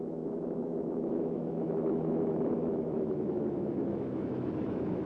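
Four-engined propeller aircraft's piston engines droning steadily as it flies past, the pitch sinking slightly in the second half.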